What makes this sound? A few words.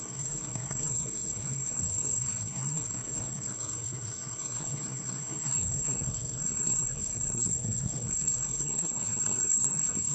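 ambient drone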